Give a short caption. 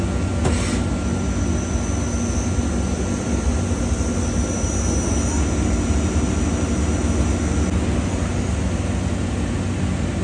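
CNC lathe running with its spindle turning.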